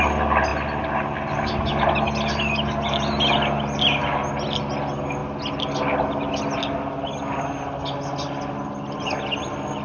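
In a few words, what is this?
cedar waxwing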